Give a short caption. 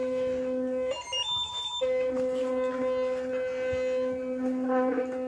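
Sonicare electric toothbrush buzzing in use with a steady low hum.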